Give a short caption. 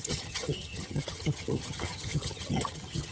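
Wild boars grunting around a bamboo pen, with scattered short knocks and rustles among the grunts.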